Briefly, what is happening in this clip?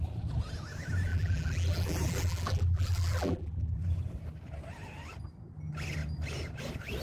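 Arrma Granite 4x4 RC monster truck driving over grass and dirt: its electric motor whines up and down with the throttle, dropping out briefly a few times when the throttle is let off.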